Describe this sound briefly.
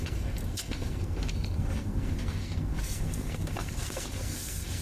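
Chewing with small mouth clicks and lip smacks over a steady low rumble in a car cabin.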